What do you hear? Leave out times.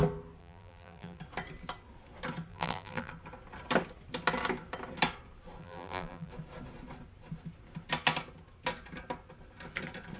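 Irregular metallic clicks, knocks and rattles as the belt guard, pulleys and motor mount of a ZJ4110 bench drill press are handled and adjusted with hand tools.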